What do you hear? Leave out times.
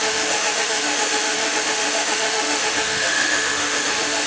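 Metal lathe running, its spinning steel drill-rod workpiece polished with an abrasive pad.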